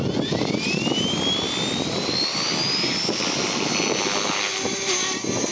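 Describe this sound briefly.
Align T-Rex 470LM electric RC helicopter spooling up on the ground.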